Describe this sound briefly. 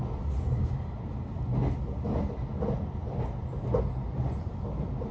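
Meitetsu Kowa Line train running, heard from inside the carriage: a steady low rumble of wheels on rail with frequent irregular clicks and knocks.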